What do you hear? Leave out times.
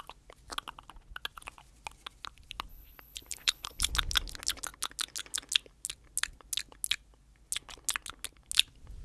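Fast ASMR mouth sounds right at a microphone: wet tongue clicks and lip pops, some single and some in quick rapid-fire runs. A few breaths hit the microphone as short low rumbles.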